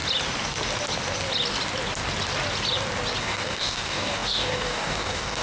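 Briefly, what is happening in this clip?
Rain falling in the open, a steady hiss.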